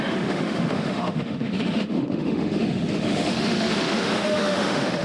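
Car driving, with steady engine and road noise.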